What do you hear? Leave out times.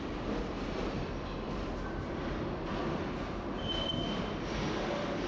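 Steady rumble and clatter in a 2 ft gauge underground mail railway station.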